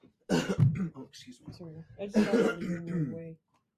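A man clearing his throat harshly, followed by a wordless voiced sound that falls in pitch and stops a little before the end.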